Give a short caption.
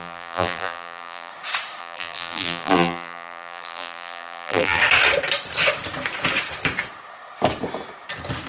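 Intermittent kitchen handling sounds: knocks and clinks from a metal colander and rustling of paper towels as sliced yellow squash is pressed and laid out to drain.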